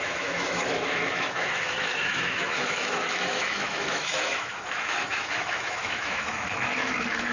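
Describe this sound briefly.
Tri-ang EM2 OO-gauge model electric locomotive running along the layout's track.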